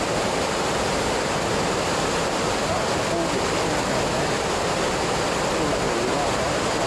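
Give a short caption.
River water rushing steadily through a stretch of white water, an even noise that never lets up.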